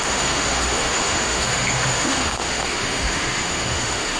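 Insects trilling steadily at a high pitch over a background hiss, with a few faint clicks about halfway through.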